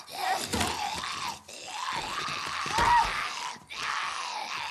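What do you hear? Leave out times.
A girl's strained screams and cries while a zombie grabs at her, over the zombie's groaning growls.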